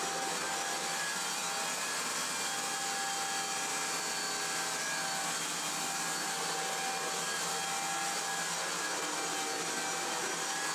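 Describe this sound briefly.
Dyson Cinetic Big Ball Animal cylinder vacuum cleaner running steadily with its turbo tool pushed over a laminate hard floor: a loud rush of airflow with a faint motor whine.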